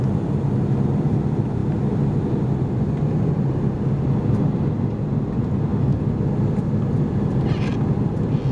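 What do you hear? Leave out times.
Steady cabin drone of an Airbus A320neo in cruise, engine and airflow noise heard inside the passenger cabin.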